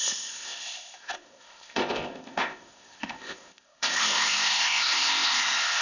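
Electric blender with a stainless-steel jar starting up suddenly after a few seconds of knocks and rustles, spinning up quickly and then running steadily while grinding sugar finer.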